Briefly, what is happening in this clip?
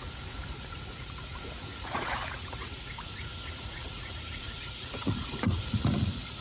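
A hooked catfish splashing at the surface beside a bass boat, with scattered knocks and splashes as it is handled at the boat's side.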